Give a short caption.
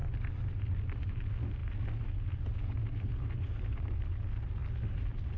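Mountain bike tyres crackling over the trail under a steady rush of wind on the GoPro's microphone.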